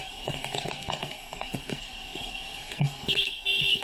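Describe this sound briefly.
Heavy monsoon rain hissing steadily.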